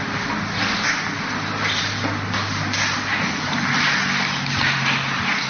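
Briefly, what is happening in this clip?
Two people sparring hand to hand: a dense, irregular run of short slaps and scuffs from forearms and hands striking and blocking, with clothing rustle and shuffling feet, over steady background noise.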